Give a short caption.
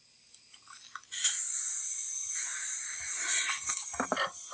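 Compressed air hissing out of the open oil-fill neck of a Briggs & Stratton flathead engine under a cylinder leak-down test.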